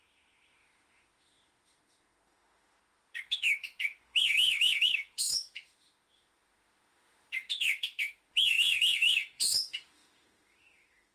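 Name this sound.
thrush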